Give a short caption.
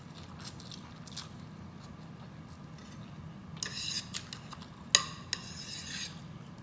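Close-up eating sounds of a person eating vermicelli noodles: quiet chewing and slurping, with scattered sharp clicks.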